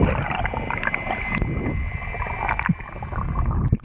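Underwater sound picked up through an action camera's housing during a freedive: water rushing and swirling around the housing, with a scattering of small crackling clicks and a faint steady high whine under it.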